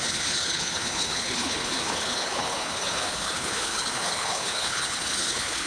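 Steam hissing steadily from the Ffestiniog Railway Double Fairlie locomotive Merddin Emrys as it stands in steam, a loud, even hiss.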